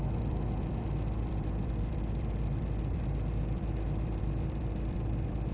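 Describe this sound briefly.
Steady road and engine noise heard inside a large vehicle's cabin as it drives, a constant low rumble with an even hum running through it.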